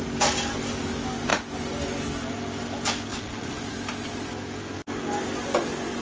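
Metal bread tins clanking and knocking, about five sharp separate hits, as baked loaves are knocked out of them onto a steel tray. A steady hum of bakery machinery runs underneath.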